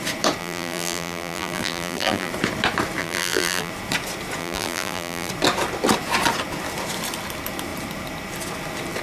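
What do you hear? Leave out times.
Hands handling a zip-around faux-leather card holder: short scrapes and rustles of cards and leather sliding against each other, the zipper rasping open, and scattered small clicks and taps.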